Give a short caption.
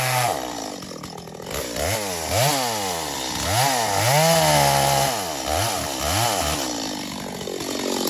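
Stihl MS 250 two-stroke chainsaw at full throttle, cutting through a cherry trunk with a sharp chain; the engine note sags and recovers under load.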